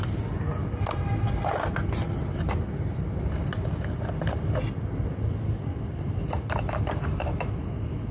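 Light clicks and taps of small plastic toys being handled, spread irregularly with a quick cluster near the end, over a steady low hum. The loudest is a brief pitched squeak-like sound a little under one and a half seconds in.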